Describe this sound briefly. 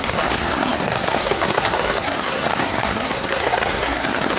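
Heavy rain falling steadily, a dense patter of drops on a surface.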